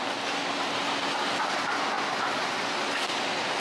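Steady, faint room noise with a low hum, and a few soft, faint sounds as the dog moves and lies down on the rubber mats.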